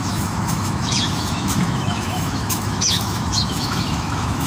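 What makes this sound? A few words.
car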